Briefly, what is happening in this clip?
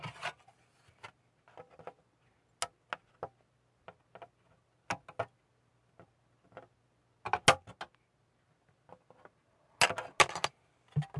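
Small plastic model kit parts and hobby tools clicking and clattering on a work surface during assembly of the kit's flight deck: scattered sharp clicks between short bursts of clatter.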